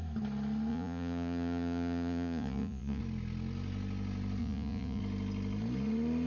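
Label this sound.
car engine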